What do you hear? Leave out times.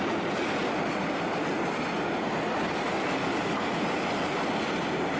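Diesel-hauled freight train of open wagons and flatcars rolling past close by on the rails.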